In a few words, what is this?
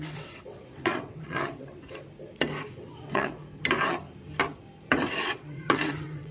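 spatula stirring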